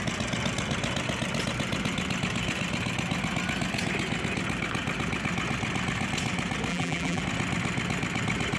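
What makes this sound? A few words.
gas engine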